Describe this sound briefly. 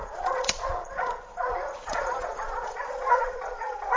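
A pack of bear hounds baying at a treed bear, many voices overlapping without a break.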